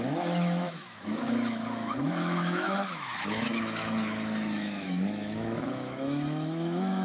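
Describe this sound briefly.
Car engine revved hard, its pitch sweeping up and down, with tyres skidding and squealing on concrete as the car spins and turns.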